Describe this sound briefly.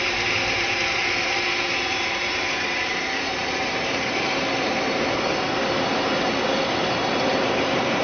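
Doosan Daewoo Puma 2000SY CNC lathe running: a steady machine whine made of several held tones.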